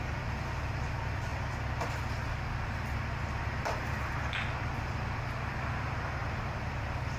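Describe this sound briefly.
A large engine running steadily with a low drone.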